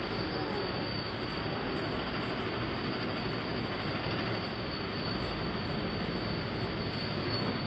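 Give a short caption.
Helicopter running close by while it hovers and sets down: a loud, steady rotor and engine noise with a constant high turbine whine.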